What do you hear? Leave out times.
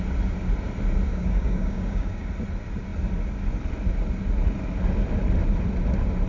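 Motorcycle engine running while riding, with wind rushing over the on-board microphone.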